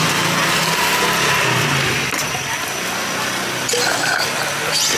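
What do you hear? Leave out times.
Clay serabi pans and their clay lids clinking and knocking as batter is poured and the pans are covered.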